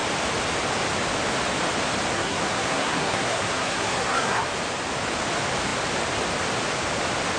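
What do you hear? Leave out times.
Steady, loud rush of a large waterfall pouring into its plunge pool.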